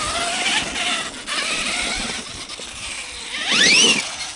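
Losi LMT Grave Digger 1/10 RC monster truck's electric motor and drivetrain giving a high-pitched whine that wavers with the throttle. About three and a half seconds in, the whine rises sharply and falls back as the motor revs up and down.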